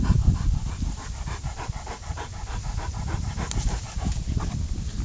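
Pig-hunting dog panting fast and hard close to the microphone.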